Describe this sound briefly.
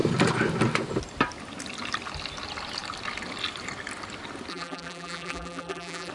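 Liquid poured from a metal jug into glass jars of sliced nectarines, trickling and splashing in several long stretches.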